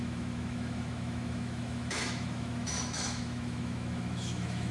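Steady low electrical hum of running refrigeration equipment, with three sharp knocks: one about two seconds in, then two close together about a second later.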